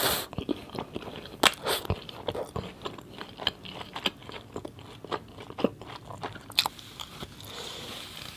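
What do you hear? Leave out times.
Close-miked eating sounds of a person biting and chewing naan bread dipped in curry, with many small wet mouth clicks.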